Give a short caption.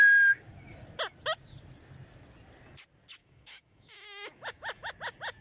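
Rose-ringed parakeets whistling and calling.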